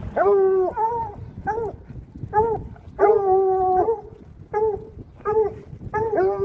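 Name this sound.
dog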